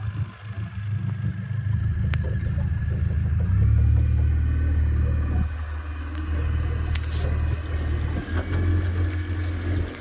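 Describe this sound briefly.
Motorboat engine running steadily with a low hum.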